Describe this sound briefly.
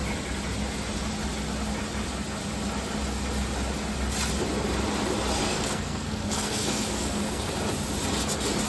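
Pressure washer running.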